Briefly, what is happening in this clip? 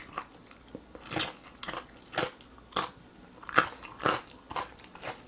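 A person biting into and chewing sauce-glazed grilled chicken drumsticks: many irregular crunchy bites and chews.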